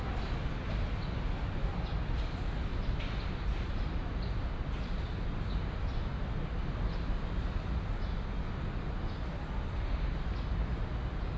瑠公圳公園, Taipei City - Walking through the park
Walking through the park, Hot weather, Bird calls, Construction noise
Taipei City, Taiwan, 18 June